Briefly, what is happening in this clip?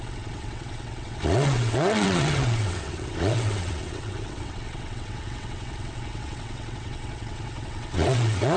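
Sport motorcycle engine idling, with short sharp throttle blips over and over, often two or three close together. Each rev rises and drops back quickly to idle.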